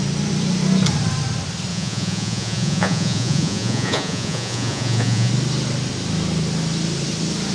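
A steady low mechanical hum like a running engine, with a few sharp clicks and knocks from handling the Bunsen burner and its gas hose, about four times in the first half.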